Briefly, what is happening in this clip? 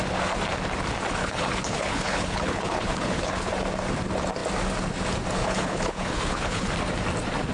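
Vehicle engine humming steadily at low speed while driving along a dirt and gravel track, with wind rushing over the microphone.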